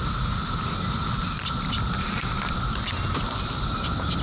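Outdoor pond-side ambience: a steady insect drone holding one high pitch over a low rumble, with a few faint clicks.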